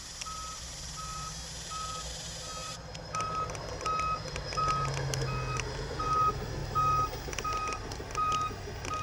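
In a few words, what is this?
backup alarm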